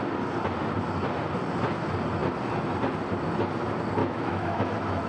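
Powwow drum group playing a fast, steady beat for the chicken dance, with singing and the dancers' leg bells jingling in a continuous clatter.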